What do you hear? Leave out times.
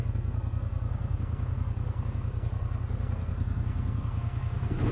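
ATV engine running steadily while riding a trail, its pitch rising and falling a few times as the throttle is worked, with some rattle from the machine.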